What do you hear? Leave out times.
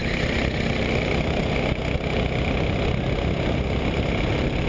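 Racing kart engine running hard from the onboard view, its pitch rising and falling as the kart accelerates out of corners and lifts off into them.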